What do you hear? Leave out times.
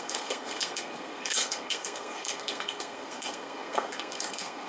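Paper and packaging handled at a table: scattered rustles and small clicks.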